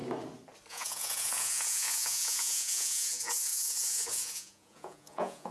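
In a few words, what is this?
aluminium foil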